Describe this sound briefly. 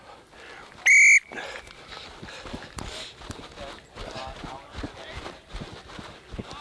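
Referee's whistle.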